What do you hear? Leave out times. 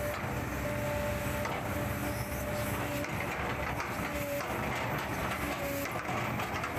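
A 20-tonne class hydraulic excavator running under load, its hydraulics whining in short, repeated spells while the bucket chops into an oil palm trunk with crunching, splitting knocks of wood.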